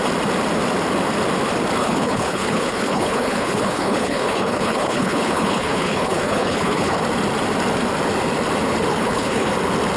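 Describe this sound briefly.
Truckee River water rushing steadily over a shallow rocky riffle.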